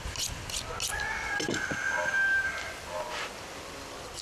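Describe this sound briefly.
Knife cutting into a raw beef carcass: a series of short slicing and scraping sounds.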